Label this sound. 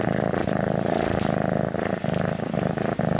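cat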